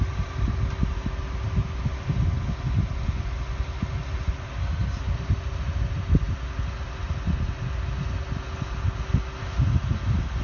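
John Deere S670 combine harvester's diesel engine running steadily, with a few steady whining tones over it. Wind buffets the microphone with an uneven low rumble.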